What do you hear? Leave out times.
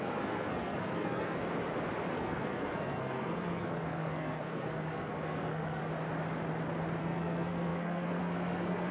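The 1.6-litre Ford Duratec four-cylinder engine of a Formula Silverstone single-seater, heard from the open cockpit under heavy wind rush.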